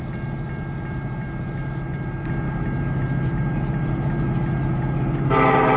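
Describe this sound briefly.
Distant approaching diesel freight train with a steady low rumble.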